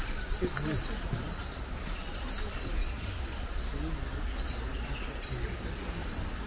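Outdoor woodland ambience: faint bird chirps, with a quick run of thin high peeps near the end, over distant indistinct voices and a steady low rumble.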